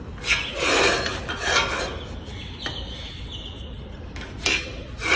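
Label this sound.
scraping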